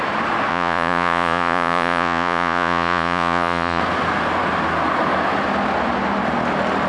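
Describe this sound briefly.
Steady city road traffic at night: engines and tyres of passing cars.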